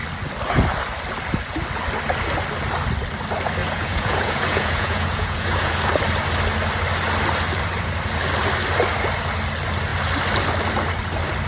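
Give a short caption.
Small waves lapping and washing onto a sandy shore in a steady hiss, with wind rumbling on the microphone. There are a few short low thumps now and then.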